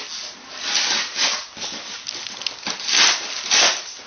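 Cardboard box being torn open by hand, the flaps ripping and crinkling in several short bursts, the loudest two about three and four seconds in.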